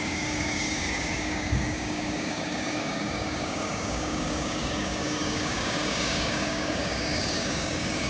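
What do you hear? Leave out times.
Jet airliner engines running on the airport apron.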